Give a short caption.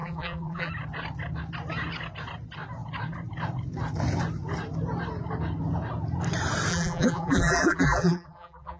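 Chukar partridges calling, a continuous run of short, rapid clucking notes.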